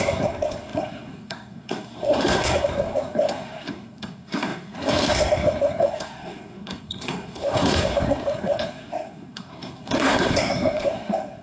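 A mower's Briggs & Stratton engine being pull-started on its recoil starter, five pulls about two and a half seconds apart. Each pull is a whirring rush of rope and engine turning over, and the engine never catches: it will not start.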